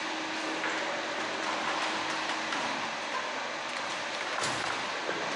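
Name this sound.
noise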